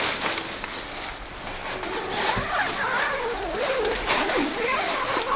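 A tent door zipper being pulled open, with the nylon fabric of the inner-tent panel rustling as it is drawn back from the mesh.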